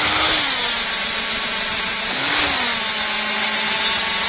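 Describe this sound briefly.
Angle grinder grinding down a hardfacing weld on a steel power hammer die.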